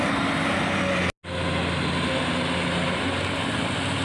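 Komatsu PC200 amphibious excavator's diesel engine running steadily with a low hum while the arm works, with a brief total dropout in the sound about a second in.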